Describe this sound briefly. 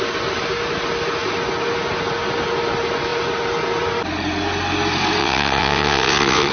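Swaraj 969 FE tractor's three-cylinder diesel engine running under way on the road, heard from the driver's seat with a steady whine over the engine noise.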